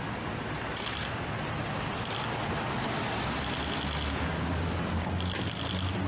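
City street noise, with several short bursts of rapid clicking and a low steady rumble of traffic that grows from about halfway through.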